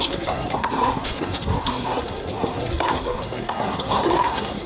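Big rubber handball being hit by hand and bouncing off concrete walls and floor during a rally: irregular sharp smacks, several close together, each with a short ring, over voices in the background.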